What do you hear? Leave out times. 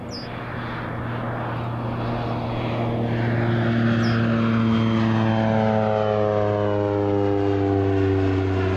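Air Tractor AT-402 crop duster's turboprop engine and propeller in low flybys, the drone swelling as the plane comes close and dropping in pitch as it goes past, several times over.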